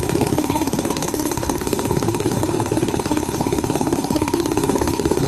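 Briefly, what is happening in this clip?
Pneumatic jackhammer (air-powered concrete breaker) hammering its chisel bit into a concrete slab with a rapid, continuous pounding.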